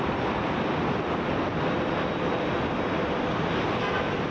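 Jet airliner engines running, a loud, steady rush of noise that does not rise or fall.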